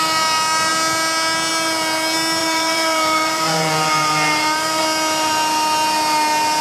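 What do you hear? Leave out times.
Wolf Combo Tool Plus oscillating multi-tool, 260 W, with a semi-circle saw blade, undercutting a wooden architrave at floor level.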